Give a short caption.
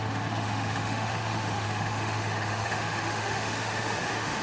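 Steady diesel engine drone of a tractor hauling a sugar cane transporter.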